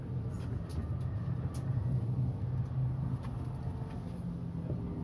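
Tram running, heard from inside the car: a steady low rumble of motors and wheels on rails that swells a little in the middle, with a few faint clicks.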